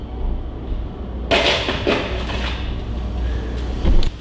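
A putter taps a golf ball about one and a half seconds in, and the ball rolls across a concrete floor. A short, louder thump comes near the end.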